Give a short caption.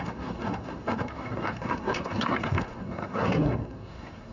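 Hand socket ratchet clicking in quick runs as a suspension bolt is wound out, in about three bursts with quieter, sparser clicks between them.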